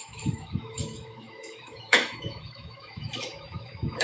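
Handling sounds: a shirt rubbing against the microphone, and metal clicks of pliers being clamped onto the fuel hoses to stop the flow of petrol. The loudest is a single sharp click about two seconds in.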